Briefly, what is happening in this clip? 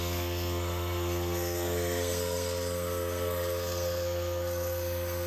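Vibratory stress relief exciter (an electric motor with eccentric weights clamped to a welded steel plate) running steadily at about 5,200 rpm, shaking the plate to relieve welding stress.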